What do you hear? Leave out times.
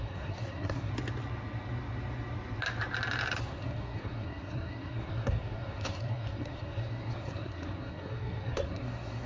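Over-the-range microwave's vent fan running with a steady low hum.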